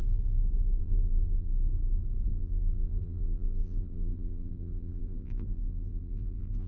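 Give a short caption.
Low, steady rumble of a car's engine and tyres heard from inside the cabin as it rolls slowly.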